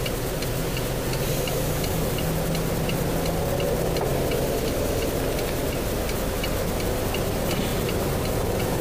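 Car turn-signal indicator ticking steadily inside the cabin, a few even ticks a second, over the low steady hum of the idling or slowly moving car.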